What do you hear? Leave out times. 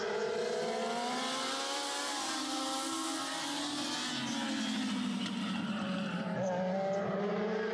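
A pack of Legends race cars running in close formation around a short oval, their small motorcycle-derived four-cylinder engines overlapping. The engine pitch falls and rises again and again as the cars lift through the turns and accelerate down the straights.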